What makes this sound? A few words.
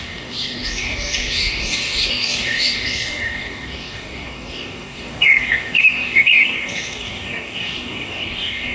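songbird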